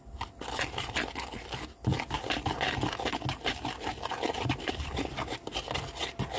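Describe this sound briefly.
Metal spatula stirring and scraping a cement-and-water mix around a plastic bowl.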